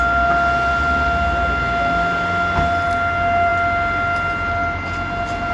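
A siren sounding one steady, unwavering tone, over a low street rumble.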